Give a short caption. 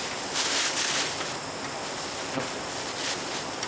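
Handling of a plastic bag and papery pieces of a bald-faced hornet nest: short crinkles and crackles.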